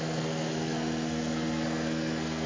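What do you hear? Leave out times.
Aircraft engine and propeller drone heard from inside the cabin in flight: a loud, steady hum that holds one pitch throughout.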